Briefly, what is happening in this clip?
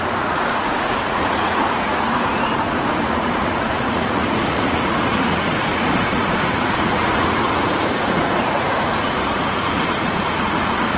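Electric commuter trains at a station platform: a steady rumble and hiss of trains standing and approaching.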